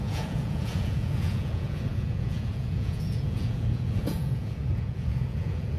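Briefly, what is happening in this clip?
Double-stack intermodal well cars of a CSX freight train rolling past close by: a steady low rumble with scattered clicks of wheels over the rail joints.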